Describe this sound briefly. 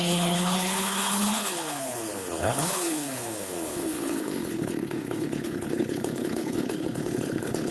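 Husqvarna 372XPW two-stroke chainsaw at full throttle cutting crosswise through a large log, its pitch wavering slightly under load.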